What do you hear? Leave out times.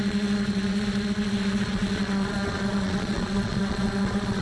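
DJI F450 quadcopter's four electric motors and propellers whining steadily, picked up close by the camera on its frame.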